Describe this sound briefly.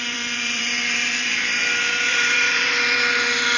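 Thunder Tiger Raptor 50 nitro RC helicopter in forward flight, its glow engine and rotor making a continuous high whine. The pitch rises and falls as it passes and turns.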